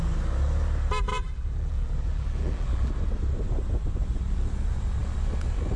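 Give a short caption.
Honda ADV 150 scooter's single-cylinder engine running as it rides along, under a steady heavy low rumble.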